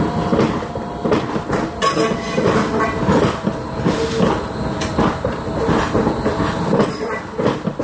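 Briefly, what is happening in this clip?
DART 8100-class electric multiple unit running past over pointwork.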